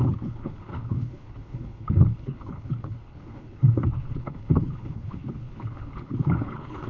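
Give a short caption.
Choppy sea slapping against the hull of a Feel Free Lure 13.5 fishing kayak.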